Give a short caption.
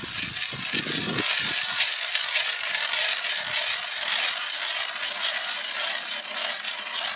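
Hand ice auger drilling a fishing hole through lake ice: the blades shave the ice with a steady scraping hiss.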